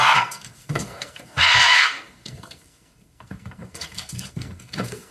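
Scarlet macaw giving two loud, harsh squawks about a second and a half apart: a nesting mother warning the person away from her chicks. Faint tapping and rustling follow.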